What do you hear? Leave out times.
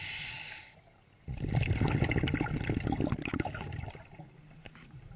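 Scuba diver breathing underwater through a regulator: a hissing inhale.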